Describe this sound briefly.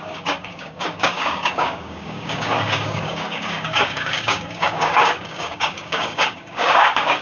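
Hand tin snips cutting thin sheet metal: a run of short, uneven snipping clicks as the blades close, with the loose sheet now and then giving a louder metallic rattle as it flexes.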